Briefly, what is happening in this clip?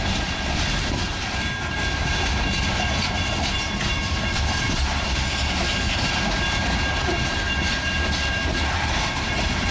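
Loaded coal hopper cars rolling past, steel wheels clicking and clattering over the rail joints in an irregular run, over a steady rumble. A thin, steady high-pitched tone runs underneath.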